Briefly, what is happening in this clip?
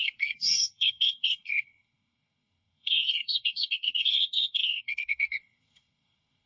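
Orange-headed thrush singing.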